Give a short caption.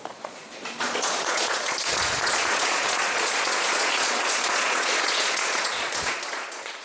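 Audience applauding.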